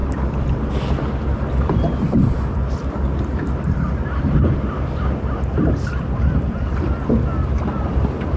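Water lapping against the hull of a small drifting motorboat: soft knocks every second or two over a steady low hum.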